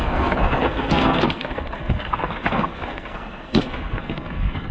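Mountain bike riding a dirt trail: wind rumbling on the microphone, with tyres and bike rattling over the ground and a sharp knock nearly four seconds in.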